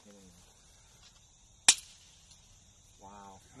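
A single suppressed shot from a Welrod bolt-action pistol in .32 ACP, heard as one short, sharp report about two seconds in, quiet for a gunshot, with only a brief tail after it.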